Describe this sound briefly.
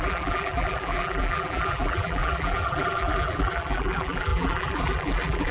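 2005 Mercedes CLK 320's 3.2-litre V6 idling roughly under the open hood, held in gear against the parking brake, with a slight knocking. This is the rough idle that rocks the whole car at a stop.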